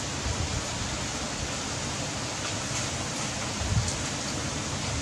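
Steady hiss of heavy rain falling, with a couple of low bumps about one second and three and a half seconds in.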